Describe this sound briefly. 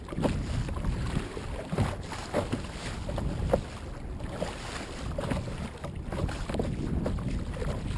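A Vibe Skipjack 90 sit-on-top kayak paddled through choppy surf: water sloshing and splashing against the hull.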